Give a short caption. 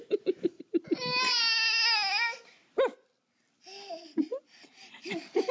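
A baby laughing in a quick run of rhythmic bursts.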